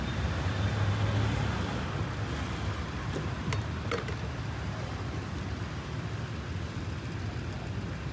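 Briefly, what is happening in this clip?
Steady street traffic noise, a low rumble of passing vehicles.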